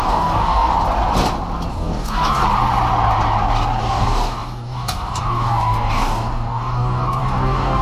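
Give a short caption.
A naturally aspirated 160 hp Subaru Impreza's flat-four boxer engine heard from inside the cabin, driven hard on a track. The revs climb and drop again and again through the gears and corners, with brief dips in level as the driver lifts or shifts.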